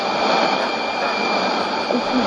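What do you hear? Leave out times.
Weak Swahili-language shortwave AM broadcast on 11770 kHz heard through a Sony ICF-2001D receiver's speaker: a faint voice buried in heavy hiss and static, with a thin steady high whistle running underneath.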